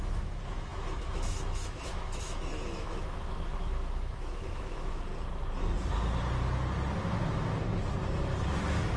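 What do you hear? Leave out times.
Semi-truck's diesel engine pulling away and driving slowly, heard from inside the cab.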